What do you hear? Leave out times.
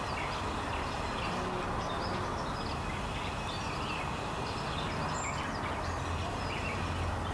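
Garden ambience: a steady background hiss and low rumble with faint, scattered bird chirps.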